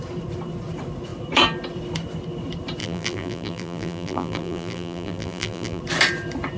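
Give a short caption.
Metal clinks and clanks from an engine stand's locking pin and mounting hardware as the pin is worked loose under the weight of the engine block.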